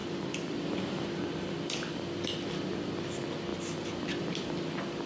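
Close-up eating sounds: chewing a mouthful of pork curry and rice, with scattered wet mouth clicks and squishes, and fingers mixing rice on the tray near the end. A steady low hum runs underneath.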